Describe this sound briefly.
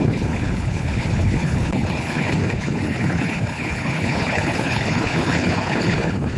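Helicopter flying overhead: steady rotor and engine noise, with wind on the microphone.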